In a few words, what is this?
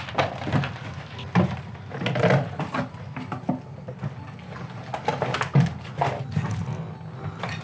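footsteps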